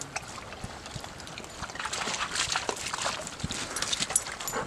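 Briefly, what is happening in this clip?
Dogs splashing and lapping water in a shallow puddle.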